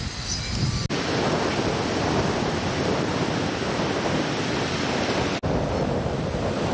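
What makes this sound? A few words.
ocean surf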